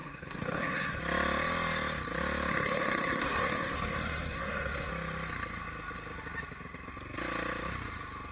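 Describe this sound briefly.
Honda dirt bike engine revving up and down again and again as the rider works the throttle over rough sand and trail.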